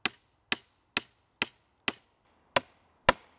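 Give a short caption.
Hammer driving nails into wood.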